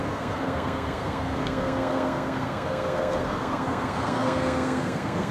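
Steady rumble of road traffic, with a faint hum that comes and goes.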